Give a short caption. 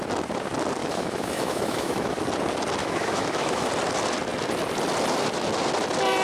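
Diesel locomotives of a freight train passing close by, engines and wheels rumbling steadily.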